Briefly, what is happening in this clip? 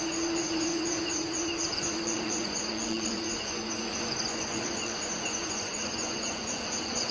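Crickets trilling steadily over an even hiss.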